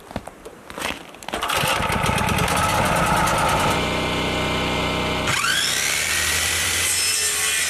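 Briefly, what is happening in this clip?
Corded circular saw running and cutting across a thick birch slab, a steady machine sound with the blade in the wood.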